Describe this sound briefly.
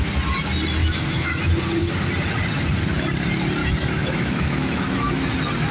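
Busy street traffic at an intersection: motorcycles, motorized tricycles and jeepneys running and passing, with occasional horn toots.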